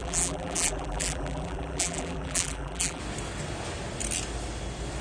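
Pneumatic ratchet wrench run in short trigger pulses on a nut of a sectional hydraulic control valve block. It gives a series of brief hissing bursts, about two a second, that stop about four seconds in.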